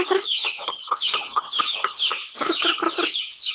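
Free-range village chickens (kampung and Bangkok game-fowl crosses) calling in a busy run of short clucks, mixed with chicks peeping in quick downward-sliding chirps.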